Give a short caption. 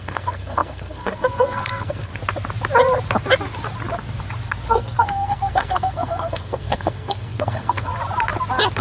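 Domestic chickens clucking in short, varied calls, with frequent sharp taps among them and a steady low hum underneath.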